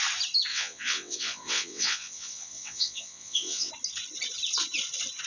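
A hand stirring damp corn kernels and coarse salt in a plastic basin, making a quick, irregular rustling and clicking of grains. A few short bird chirps come through.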